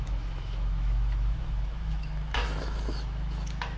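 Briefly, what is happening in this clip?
Eating at the table: light clicks and scrapes of utensils on noodle bowls.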